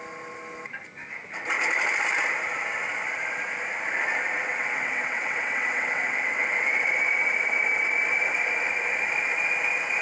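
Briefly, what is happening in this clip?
Sound decoder of a model Class 20 diesel locomotive playing through its small speaker: a steady hum.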